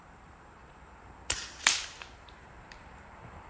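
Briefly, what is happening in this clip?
Daystate Red Wolf .25 PCP air rifle firing.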